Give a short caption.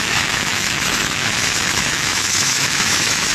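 Refrigerant gas hissing steadily out of the open end of a manifold gauge set's yellow charging hose as the compressor's refrigerant is vented. This is the system being emptied before the compressor is removed.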